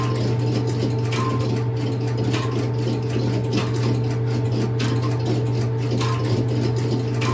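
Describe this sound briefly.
Strowger Carlson X-Y telephone switch equipment with its interrupter running.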